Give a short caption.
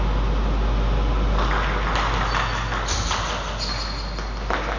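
Table tennis ball pinging off bats and the table during a rally, over a loud, steady low hum.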